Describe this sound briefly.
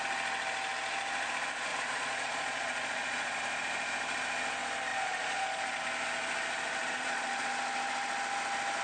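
Vintage road roller's engine running at a steady, even speed as the roller creeps slowly forward.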